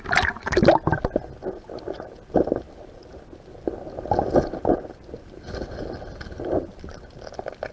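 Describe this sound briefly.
Muffled water sloshing and gurgling around an action camera held underwater in shallow sea, with irregular knocks and splashes.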